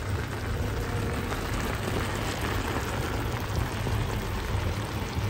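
Vegetable tagine simmering in an unglazed clay tagine dish: a steady soft crackling and bubbling of the sauce.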